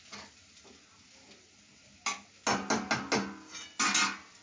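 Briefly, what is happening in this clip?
Steel spatula scraping and knocking against a steel kadhai as poha is stirred, over a faint sizzle.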